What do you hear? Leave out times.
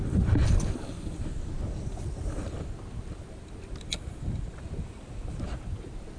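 Wind buffeting the camera microphone.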